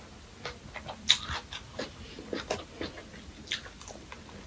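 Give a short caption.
Close-miked chewing and small mouth sounds, quiet, with many short clicks.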